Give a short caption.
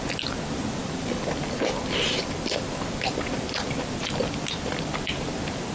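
Close-miked mukbang eating: a mouth chewing and biting paksiw milkfish belly fat, rice and a long green chili, with irregular wet smacks and sharp mouth clicks.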